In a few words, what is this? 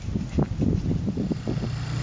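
horse hooves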